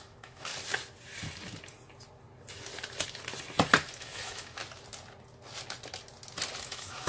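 Plastic poly mailer bag crinkling and rustling in irregular bursts as it is handled and cut open, with a sharper crackle about three and a half seconds in.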